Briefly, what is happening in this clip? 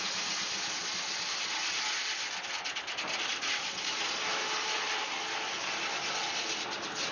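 Antique circular sawmill running, with the engine that drives it going steadily throughout.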